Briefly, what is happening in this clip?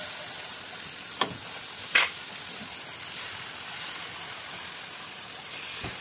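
Thin jaggery-and-wheat-flour pooray batter sizzling in hot oil on a flat griddle (tawa), the steady frying hiss starting as the batter is poured.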